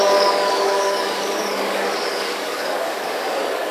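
The end of a chanted male voice dying away in the echo of a large domed stone hall, its held notes fading out about a second in. After that there is a steady hiss of room sound with faint high chirps.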